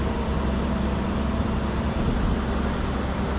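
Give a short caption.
Steady outdoor rumble with a hiss over it, without any distinct knocks or voices.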